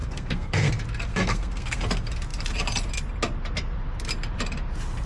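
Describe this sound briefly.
Wheel bolts being fitted by hand into a steel wheel: irregular metallic clinks and scrapes.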